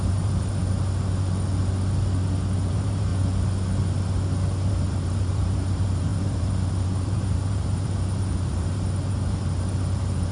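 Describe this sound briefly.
Steady cabin drone of a Cessna 208 Caravan's single Pratt & Whitney PT6A turboprop engine and propeller in flight, heard from inside the cabin, with a strong low hum that does not change.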